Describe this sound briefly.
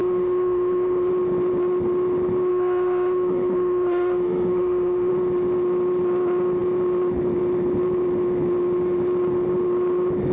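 Model airplane engine on a Tower Hobbies .40 trainer in flight, running at a steady throttle as one constant drone that holds its pitch, heard close up from beneath the plane, with rushing air noise underneath.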